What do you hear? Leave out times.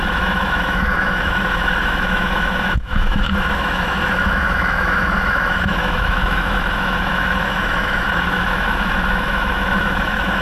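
Small outboard motor running steadily, pushing a loaded kayak through the water.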